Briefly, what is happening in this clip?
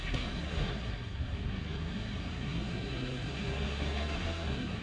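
Air-cooled VW Beetle flat-four engine revving under load while driving, heard from inside the cabin.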